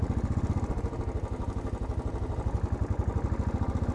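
Single-cylinder engine of a 2010 Royal Enfield Classic motorcycle running at low revs in slow traffic, with a steady, rapid, even pulse.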